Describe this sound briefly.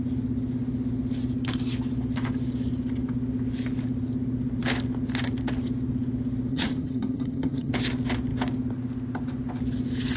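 Construction-paper cutouts being handled and pressed down by hand as they are glued on: scattered soft rustles and rubs with a few sharp little clicks, over a steady low hum.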